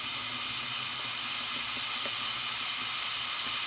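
Kitchen faucet running a steady stream into a stainless steel RV sink, flushing pink winterizing antifreeze out of the water lines.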